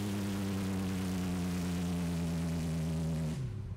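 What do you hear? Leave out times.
Pickup truck engine held at high revs in a burnout, the rear tyres spinning on asphalt, loud and steady.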